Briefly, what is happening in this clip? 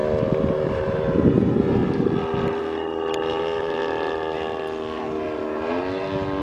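A giant-scale RC aerobatic airplane's motor and propeller in flight, the pitch changing with the throttle.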